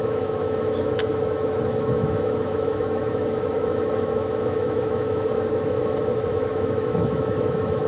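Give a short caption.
A steady machine drone holding one constant pitch throughout.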